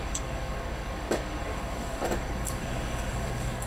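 A steady low hum with a few light clicks and knocks, the sharpest about a second in: handling noise as a metal medallion on a ribbon is moved and put on.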